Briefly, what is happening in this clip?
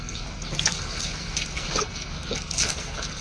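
Scattered rustles, slaps and crackles as a wet cast net with live fish in it is handled over muddy ground and dry leaves. Birds chirp faintly in the background.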